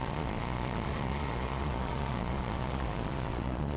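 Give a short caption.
A 1000+ hp all-wheel-drive Trophy Truck's engine, heard from inside the cockpit at racing speed off-road. It runs loud and steady, with the revs rising and falling, over a constant rush of wind and rattle from the chassis.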